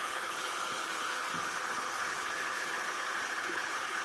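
2013 Kia Sorento's 3.5-litre V6 idling steadily with its serpentine belt and pulleys turning, giving a steady whirring noise. The owner traces the noise to a worn idler pulley.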